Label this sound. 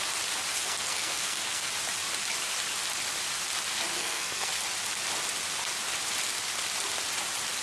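rain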